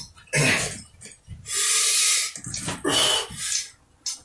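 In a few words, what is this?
breathing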